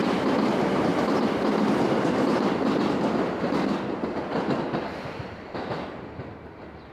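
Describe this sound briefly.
Commuter train running past close by, its wheels clattering rhythmically over the rail joints.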